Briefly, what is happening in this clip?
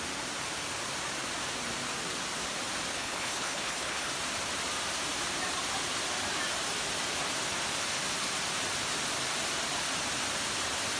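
Water from a man-made rock waterfall pouring down in a steady rush of white water.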